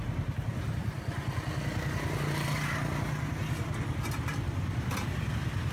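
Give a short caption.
Steady low rumble of motorbike engines running, with a few light clicks and clinks of a metal spoon against a pot.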